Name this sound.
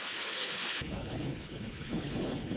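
wind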